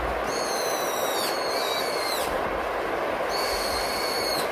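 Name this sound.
jay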